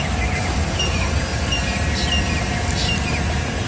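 Small birds chirping in short repeated notes, a couple a second, over a steady low rumble and the faint steady hum of two small camera drones hovering in place.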